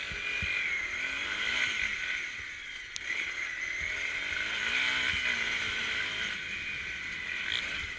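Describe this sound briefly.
Honda CRF250L's single-cylinder engine running under way on a gravel track, its revs rising and falling over and over as the throttle is opened and eased off.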